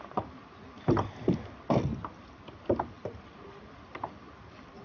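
A string of irregular knocks and thumps on a plastic sit-on-top kayak as a caught squid is handled with rod and jig in hand, the loudest about one to two seconds in.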